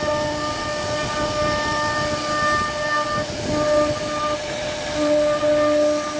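1325 CNC router's spindle whining steadily as its bit carves a wooden door panel. A lower tone cuts in and out as the bit works, over the rough noise of the cut.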